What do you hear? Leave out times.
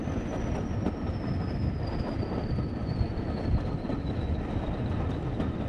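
Class 20 diesel locomotive running along the line, heard from the cab window: engine and rail noise.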